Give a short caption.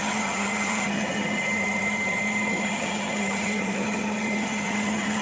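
Handheld electric air blower running steadily, blowing into a freezer to melt and loosen built-up frost: a loud even rush of air over a low motor hum with a thin high whine.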